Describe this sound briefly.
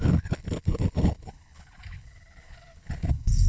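A flock of geese calling: many short, overlapping honks, fairly faint.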